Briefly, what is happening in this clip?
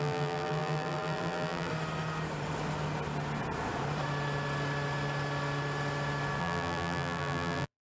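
Open-wheel single-seater race car engine running hard, heard from on board.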